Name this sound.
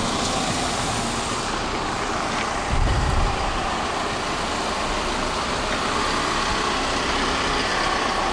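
bus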